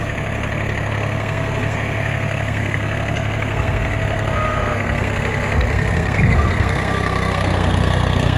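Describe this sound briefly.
A John Deere compact tractor's diesel engine running at a steady speed while it carries a log on its front-loader forks, with a faint knock or two.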